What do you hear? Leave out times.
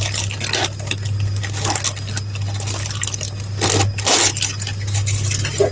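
Kitchen handling noises: three sharp clicks.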